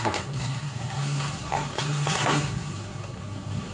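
Thin black plastic bag wrapping crinkling in a few short rustles as hands pull at it to unwrap a package, over a steady low hum.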